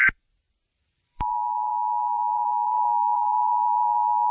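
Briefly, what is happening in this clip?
Emergency Alert System tones.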